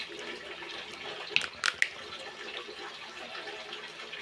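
Cooked crab being eaten by hand: shell cracking and being pulled apart, with eating sounds, a few sharp cracks about one and a half seconds in. A steady hiss runs underneath.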